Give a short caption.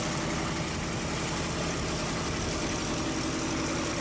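Vought F4U Corsair's Pratt & Whitney R-2800 18-cylinder radial engine running steadily at low taxi power, with the propeller turning. The engine note wavers slightly in pitch.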